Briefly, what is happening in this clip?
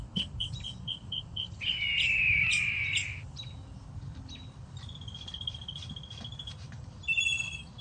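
Small songbirds chirping and singing rapid repeated trills.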